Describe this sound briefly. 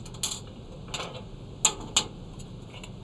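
Scattered clicks and light clatter of equipment and cables being handled on a wheeled instrument cart, over a steady outdoor hiss.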